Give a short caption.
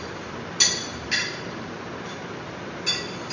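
About a dozen light, sharp clinks at irregular intervals over a faint steady background hiss, while a hand sprinkles pistachio slivers over a cream cake.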